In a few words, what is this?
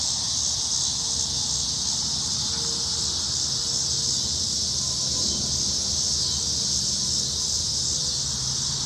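insects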